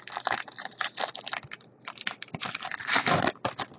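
Foil wrapper of a trading-card pack crinkling and tearing as it is opened by hand, in irregular bursts with a short pause about two seconds in.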